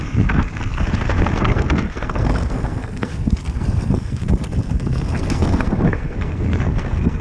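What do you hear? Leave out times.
Wind buffeting the microphone of a mountain bike descending a rough dirt trail at speed, mixed with tyre noise and frequent knocks and rattles from the bike over the bumps.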